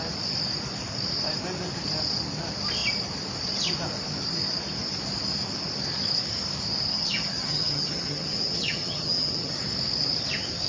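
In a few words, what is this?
insects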